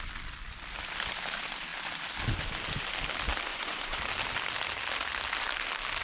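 Rain pattering on a tent's flysheet, heard from inside the tent: a dense, steady patter of drops that thickens about half a second in. A single soft low bump comes a little under two and a half seconds in.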